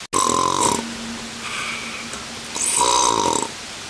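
A person's voice imitating snoring: two loud snores about two and a half seconds apart, with a faint steady hum between them.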